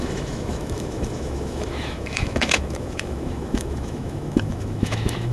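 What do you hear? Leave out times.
Felt-tip marker scratching in short strokes on a whiteboard as figures are drawn, over a low rustling.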